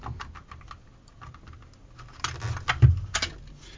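A run of light plastic clicks and snaps as the two halves of a Craftsman cordless screwdriver's plastic housing are pulled apart by hand, the screws already out. The clicks come quick and faint at first and grow louder in the second half.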